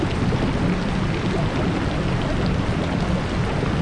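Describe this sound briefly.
Steady rain falling on a surface, an even patter of drops with a constant low hum beneath it.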